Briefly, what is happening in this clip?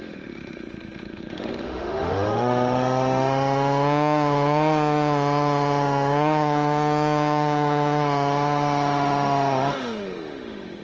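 Two-stroke chainsaw bucking a wind-thrown log with a bottom bind.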